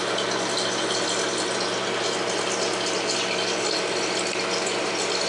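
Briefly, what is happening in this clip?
Water running steadily through a saltwater reef aquarium's circulation, with a steady hum beneath it.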